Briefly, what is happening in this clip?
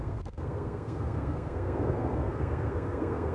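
Twin-engine jet airliner on landing approach: a steady rumble of jet engine noise that swells and eases several times, with a faint steady whine.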